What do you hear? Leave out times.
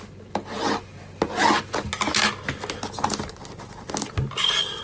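Scissors cutting and scraping at the plastic shrink-wrap seal on a cardboard trading-card box, with the film being torn and rubbed off by hand.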